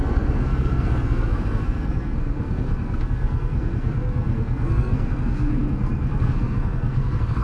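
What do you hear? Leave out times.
Kawasaki Versys 650's parallel-twin engine running at low road speed.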